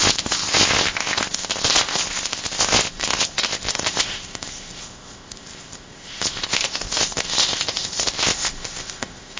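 Foil wrapper of a Pokémon TCG booster pack being torn open and crinkled by hand: a run of ripping and crackling, a quieter pause in the middle, then a second burst of crackling.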